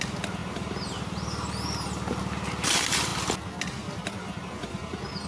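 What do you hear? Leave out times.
Outdoor ambience with a steady low hum.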